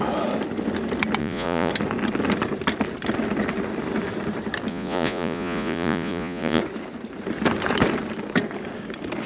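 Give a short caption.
Mountain bike ridden fast down a dirt singletrack, heard from a camera mounted on the bike: a steady rush of tyres on dirt with frequent sharp clatters and knocks from the bike's chain and parts as it runs over stones and roots.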